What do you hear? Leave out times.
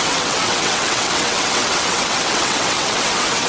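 A river's waterfall pouring over a low rock ledge into a churning pool: a loud, steady, unbroken rush of falling water.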